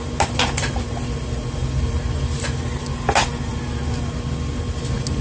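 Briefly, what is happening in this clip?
Mealtime handling sounds of eating with the hand: a few sharp clicks and taps of fingers, food and a plastic bowl and plate, over a steady low hum.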